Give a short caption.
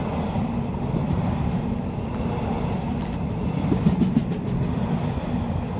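Container freight train passing close by: a steady rumble of its wagons' wheels on the rails, with clickety-clack over the rail joints.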